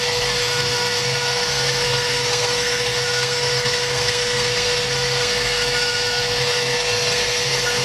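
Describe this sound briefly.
CNC router spindle running with a steady whine while its bit engraves a rose outline into 3 mm cardboard, with a fainter higher tone that comes and goes.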